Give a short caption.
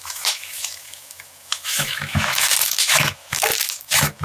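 Hands poking, squishing and stretching an icee slime studded with marshmallow beads, giving a string of sticky crackles and tearing pops.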